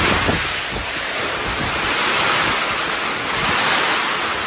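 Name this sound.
noise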